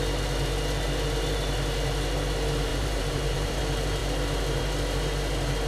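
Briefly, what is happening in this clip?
Ship's engine-room machinery running: a loud, unchanging low drone and din with a thin steady whine above it.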